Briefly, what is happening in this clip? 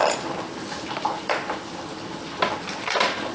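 Salad preparation with plastic kitchenware.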